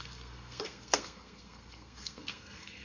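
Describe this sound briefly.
Spatula stirring a thick, saucy pork blood stew in a large aluminium pan, with wet sloshing of the sauce and a few sharp clinks of the spatula against the pan.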